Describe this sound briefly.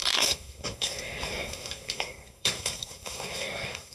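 Thin plastic coin flip crinkling and rustling as gloved hands open it and slide out a silver dollar.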